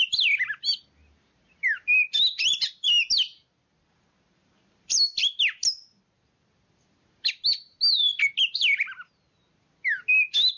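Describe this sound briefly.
Oriental magpie-robin (kacer) singing.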